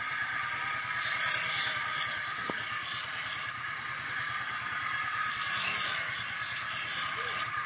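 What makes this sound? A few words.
grinding wheel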